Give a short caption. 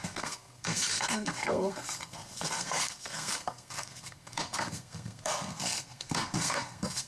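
Thin wooden craft-kit pieces being handled and fitted together on a table: a steady run of light clicks, knocks and taps of board against board.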